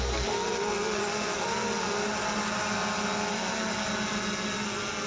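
Drone's motors and propellers whining steadily in flight, with slight wavers in pitch as the motor speeds change. A low rumble underneath stops about half a second in.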